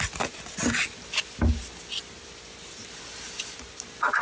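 Paper scratch-off lottery ticket being handled, with light rustles and taps and one soft thump about one and a half seconds in. Near the end a coin starts scraping the ticket's scratch-off coating in rapid strokes.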